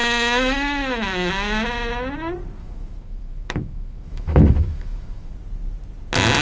A wardrobe's wooden door opening with three different creaking/squeaking sounds, recorded on Zoom H2.